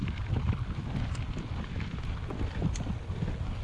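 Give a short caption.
Wind buffeting the microphone as a mountain bike rolls along a gravel road, with a steady low rumble from the tyres and many small clicks and rattles from stones and the bike.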